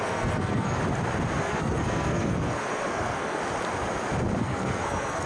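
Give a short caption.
Wind buffeting the microphone: a steady rushing noise with gusty low rumble.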